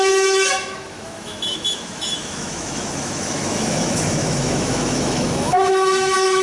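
Tractor horn tooting twice, each a steady single-pitched note: a short toot of just under a second at the start, then a longer one about five and a half seconds in. Diesel tractor engines run between the toots, swelling as the next tractor draws near.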